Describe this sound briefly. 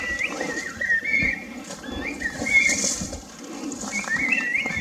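A songbird singing: a near-continuous string of short, rapid warbled phrases, repeated over and over with only brief breaks.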